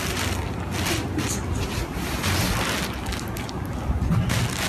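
Rustling and bumping as a child rolls about on a bed, with two sharp knocks: one about two and a half seconds in and a louder one about four and a half seconds in.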